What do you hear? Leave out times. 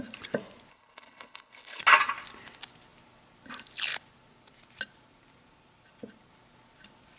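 Fingers handling a small DC gear motor and working at the double-sided tape strips on its base. Short, irregular scrapes and crackles are heard.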